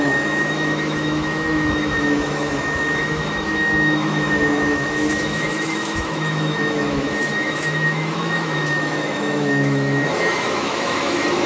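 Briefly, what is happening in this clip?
Sanitaire upright vacuum cleaner running on carpet: a steady high motor whine over a rushing hum, the lower hum shifting up and down in pitch.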